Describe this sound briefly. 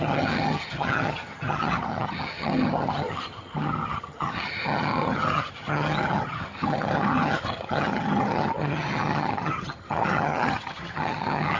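Rottweilers growling during a playful tug-of-war over a rope.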